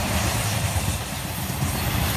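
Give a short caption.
Loaded intermodal freight cars of a Florida East Coast Railway train rolling past: a steady, loud noise of steel wheels on the rails.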